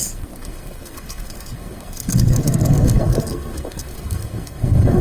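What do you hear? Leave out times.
Muffled underwater noise through a camera's waterproof housing as it is moved about.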